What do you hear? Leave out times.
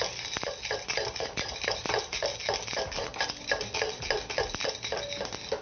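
Coconut-shell spoon scraping and grinding dry-heated mustard seeds against the bottom of an aluminium pan to crush them.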